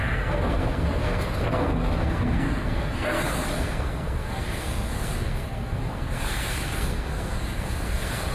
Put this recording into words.
Traffic Sound, Construction Sound, In the square outside the community, Sony PCM D50+ Soundman OKM II